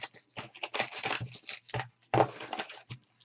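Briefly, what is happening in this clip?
Plastic wrapping on a trading-card box and pack being torn and crinkled open, in irregular bursts of rustling with short pauses and a few sharp clicks.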